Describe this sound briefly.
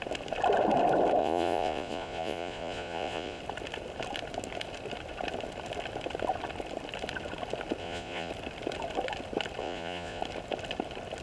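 Underwater ambient sound picked up by a GoPro in its waterproof housing: a steady hiss full of faint crackling clicks.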